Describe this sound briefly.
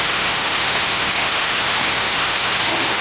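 Steady rain falling: an even hiss with a few louder single drops standing out.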